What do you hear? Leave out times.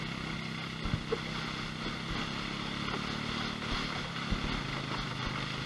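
A side-by-side UTV engine running steadily as it tows a kayak, heard muffled through a GoPro's closed housing, its pitch drifting slowly up and down. A few sharp knocks come through over it.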